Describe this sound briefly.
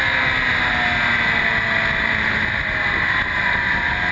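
2004 Yamaha YZF-R1's inline-four engine running hard at track speed, heard through an onboard camera under heavy wind noise; the engine pitch climbs and drops several times as the throttle is opened and closed through the corners.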